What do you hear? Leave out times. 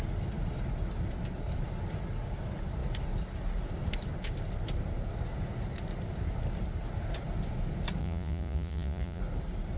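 Steady, loud low rumble of vehicle engine and road noise, picked up by a dash camera microphone, with a few faint sharp clicks scattered through it.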